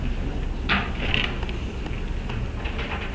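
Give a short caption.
Scattered small clicks and rustles of pens and paper being handled at desks, at irregular moments, over a low steady room hum.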